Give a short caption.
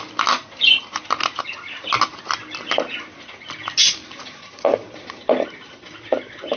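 Hands handling a clear plastic travel alarm clock.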